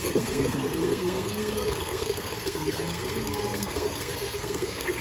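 Running water splashing steadily, with faint voices in the background.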